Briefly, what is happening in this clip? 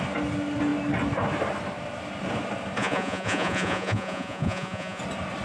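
Sumitomo hydraulic excavator working: its diesel engine and hydraulics run steadily under changing load, with frequent clanks and knocks from the bucket and boom as it digs into and scrapes the earth bank.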